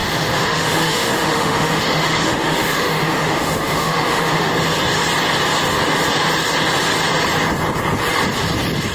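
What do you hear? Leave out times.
Cat 6015B hydraulic mining excavator working.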